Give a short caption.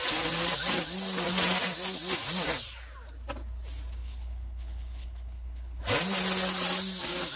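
Gas string trimmer cutting tall overgrown grass at high throttle, its engine pitch rising and falling as the throttle is worked.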